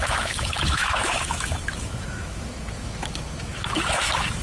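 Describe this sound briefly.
Shallow water splashing and sloshing as a person wades and moves bamboo fish traps in it, in two spells.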